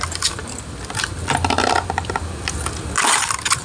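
Crisp snapping and tearing as the layered outer sheaths are peeled by hand off a seeded-banana stem. There is a rustling tear about halfway through and a louder crack about three seconds in.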